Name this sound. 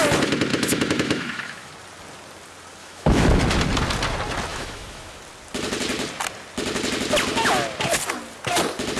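gunfire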